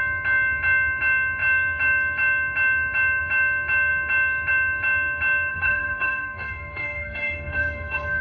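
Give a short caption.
Railroad crossing warning bell ringing on and on in a quick, even rhythm, a bright metallic tone with several overtones. The crossing signals have activated with no train present: a signal malfunction.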